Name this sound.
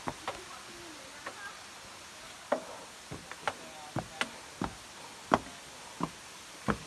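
footsteps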